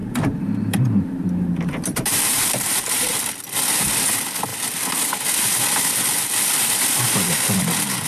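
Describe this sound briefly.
Car engine and road noise inside the cabin as the car drives: after a few clicks and a knock.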